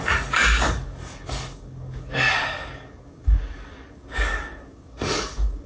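Adjustable weight bench's backrest being raised, with a few clacks as it locks upright, the loudest a little under half a second in. Then heavy out-of-breath sighs after exercise and a few dull barefoot footsteps on a wooden floor.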